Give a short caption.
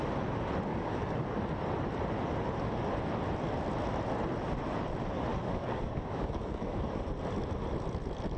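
Motor scooter riding at speed: a steady, loud rush of wind buffeting the microphone, with the scooter's engine running underneath.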